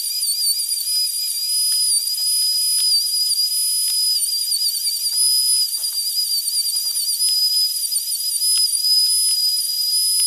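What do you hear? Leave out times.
Scattered light clicks and knocks of handling at the table.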